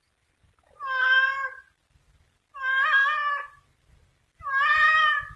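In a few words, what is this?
cat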